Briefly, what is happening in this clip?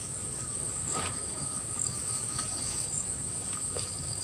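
Field insects chirring steadily in a high pitch with a fast pulsing beat, with a few faint knocks now and then.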